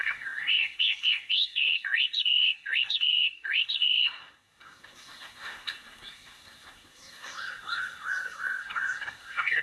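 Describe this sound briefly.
Chinese hwamei singing: long bursts of rapid, varied notes sliding up and down.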